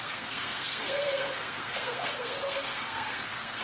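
Bathtub faucet running, a steady hiss of water splashing from the spout into the tub and over small hands held in the stream. A few faint short baby vocal sounds come through in the middle.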